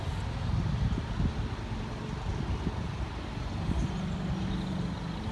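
Low, steady outdoor rumble with no clear single event.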